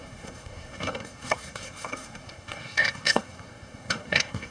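Scattered knocks and clicks of a cleaver and knife on a thick wooden chopping block while a cow's leg is cut up and the tools are set down, a few irregular strikes a second apart rather than steady chopping.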